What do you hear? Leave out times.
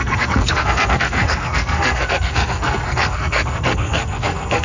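German shepherds panting while they chew and tug at a rope toy.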